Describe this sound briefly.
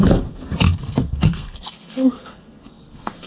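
A truck canopy's side window, in its frame, being worked loose and pulled out of its opening.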